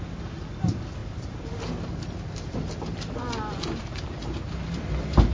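Outdoor ambience with a bird calling: a short run of falling notes about halfway through, among faint scattered clicks. A low thump near the end is the loudest sound.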